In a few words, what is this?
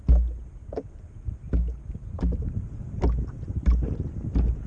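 boat hull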